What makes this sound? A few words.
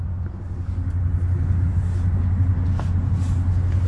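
car door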